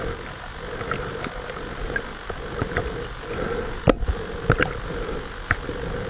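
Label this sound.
underwater water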